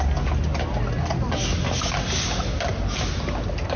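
Irregular sharp clicks and knocks over people's voices, with a brief hiss about one and a half seconds in.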